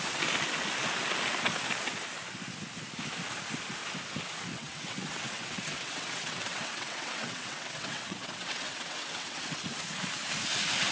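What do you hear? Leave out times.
Cross-country skis hissing and scraping over packed snow on a downhill glide, with wind rushing over the microphone.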